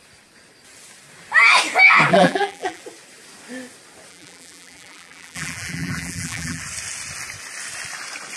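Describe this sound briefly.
Water from a garden hose splashing onto the dry soil of a tree basin.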